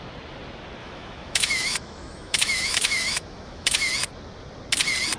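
Camera-shutter clicks, five in all, each about half a second long, starting about one and a half seconds in and loudest in the mix. Under them the steady roar of the Iguaçu Falls cascades and rapids.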